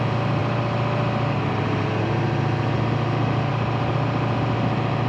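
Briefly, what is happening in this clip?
Car engine and tyre noise while driving.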